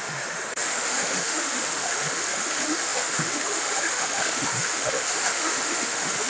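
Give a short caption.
River rapids.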